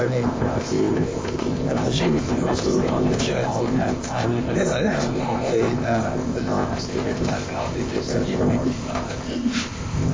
Bratislava-Petržalka, Slovenská republika - At the Alien Police Department I
Queueing at Bratislava's Alien Police Department